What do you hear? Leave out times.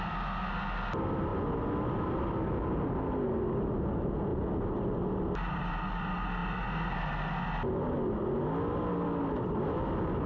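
Onboard sound of a 410 sprint car's V8 engine racing on a dirt track, its pitch rising and falling continuously with the throttle, broken by several abrupt cuts.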